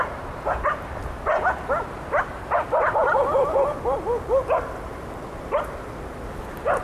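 Dogs barking over and over, with a quick run of barks in the middle and a few single barks towards the end.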